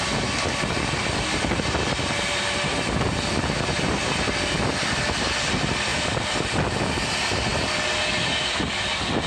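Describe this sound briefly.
Two trains running side by side at speed, heard from the open doorway of one: steady rush of wheels rattling on the rails and moving air, with a faint whine slowly rising in pitch.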